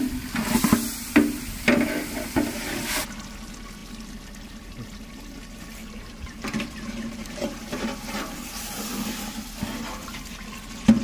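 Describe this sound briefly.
Chicken masala bubbling and sizzling in a large metal pot over a wood fire.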